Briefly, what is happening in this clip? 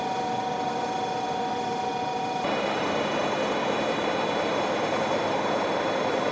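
Large PAMA horizontal boring and milling machine running, with a steady machine whine and several steady tones.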